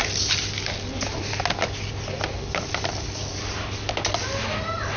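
Plastic sand toys (scoops, moulds, buckets) clicking and knocking against each other, a dozen or so sharp, irregular clicks, with a steady low hum underneath.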